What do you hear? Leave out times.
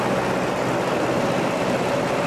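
De Havilland Tiger Moth biplane's engine running at a steady, unchanging drone.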